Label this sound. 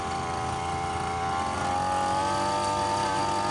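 brush cutter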